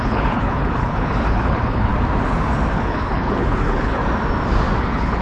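Steady urban ambience: an even, low rumble of traffic with faint high chirps over it.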